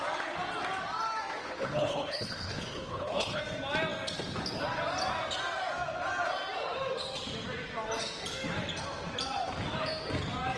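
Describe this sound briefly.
Basketball game in a gym: a basketball dribbling and bouncing on the hardwood court amid many overlapping voices of players and spectators, echoing in the large hall.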